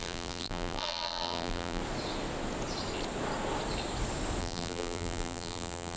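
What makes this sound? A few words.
outdoor ambience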